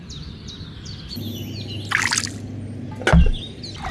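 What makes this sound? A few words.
water splashing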